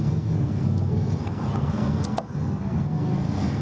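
A motor vehicle engine running steadily in the background, with one sharp click about two and a half seconds in.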